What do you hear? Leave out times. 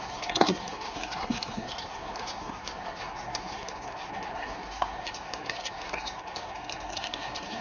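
A Keeshond chewing and licking food off a tabletop.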